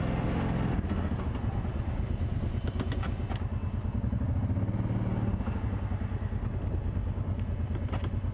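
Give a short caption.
Kawasaki Brute Force 750i ATV's V-twin engine running at low speed over rough ground, the throttle rising and easing several times.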